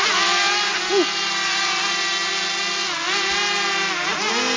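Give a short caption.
DJI Mavic Mini quadcopter hovering close by, its four propellers and small motors giving a high many-toned whine that wavers and dips in pitch as it is steered.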